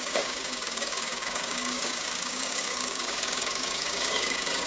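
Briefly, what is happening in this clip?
Engine of a loaded light truck running slowly as it crawls over deep ruts, with a steady whine over a low hum.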